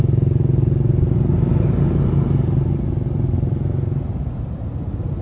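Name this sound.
motorcycle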